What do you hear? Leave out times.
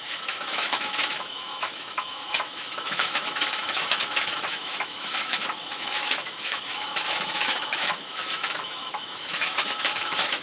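Catch Me If You Can 2 electric cat toy running: its small motor whirs and rattles as the wand sweeps under the fabric cover, the whine shifting up and down in pitch as it changes speed.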